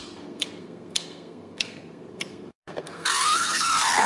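Five sharp mechanical clicks, evenly spaced a little over half a second apart. After a brief break, a loud rushing noise with a rising whine starts near the end.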